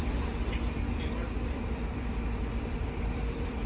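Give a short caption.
Mercedes-Benz OH1830LE city bus heard from inside the passenger cabin.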